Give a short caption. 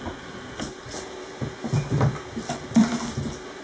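Bengal kittens playing on a bare wooden floor: scattered light taps, clicks and thumps of paws and a batted stick and toy on the boards.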